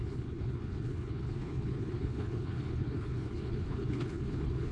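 Steady low rumble of a Boeing 747-400 flight deck on short final approach: airflow and engine noise with a steady low hum running under it.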